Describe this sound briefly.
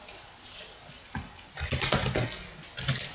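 Computer keyboard typing in short bursts of keystrokes with pauses between them, as a file name is typed.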